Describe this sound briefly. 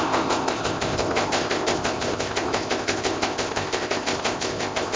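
CNY computerized embroidery machine stitching out a design: a rapid, even clatter of needle strokes as the hoop shifts, running on a newly fitted rotary hook.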